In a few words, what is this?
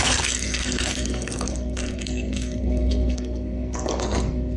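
aluminum foil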